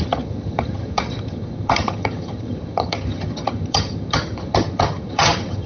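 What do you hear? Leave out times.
A cleaver cracking through king crab leg shells and knocking on a wooden cutting board.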